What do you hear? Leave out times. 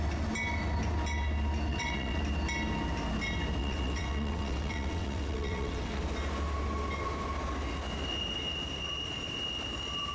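CSX freight train passing, its diesel locomotives giving a steady low rumble.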